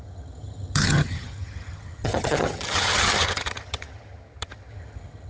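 3DPyro "The Fire God" 500-gram fireworks cake firing its last shots: one sharp bang about half a second in, then a rapid cluster of bangs about two seconds in, followed by a hiss of the burst lasting about a second and a few last small pops.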